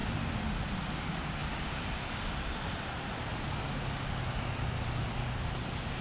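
A vehicle running steadily: a low engine drone over an even rumble.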